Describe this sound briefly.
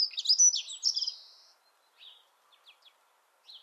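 Dunnock (hedge accentor) singing.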